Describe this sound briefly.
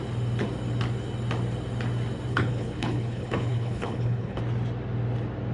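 Metal spatulas tapping and scraping on a steel cold plate as they spread a thin layer of rolled ice cream.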